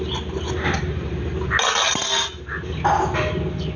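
Metal skewer clicking and scraping on snail shells as the meat is picked out over a steel pot, with one louder clatter about two seconds in.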